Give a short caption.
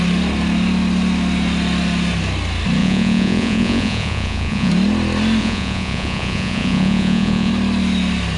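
Polaris Scrambler 1000 ATV engine under way.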